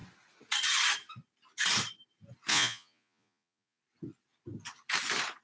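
A window shade being pulled closed: four short bursts of sliding noise, with a few soft low thumps between them.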